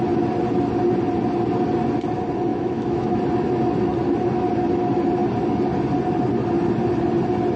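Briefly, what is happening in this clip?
Steady mechanical drone with a constant pitch, unchanged throughout.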